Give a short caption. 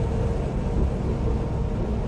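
Volvo B11R coach's diesel engine and tyres heard from inside the cabin while driving: a steady low rumble.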